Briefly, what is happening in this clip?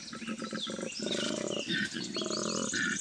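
Koala bellowing.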